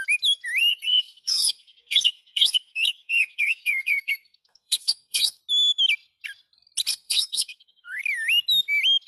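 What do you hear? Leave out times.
Oriental magpie-robin (kacer) singing loudly in repeated phrases of clear, sliding whistles mixed with sharp, harsh clicking notes, each phrase broken off by a short pause.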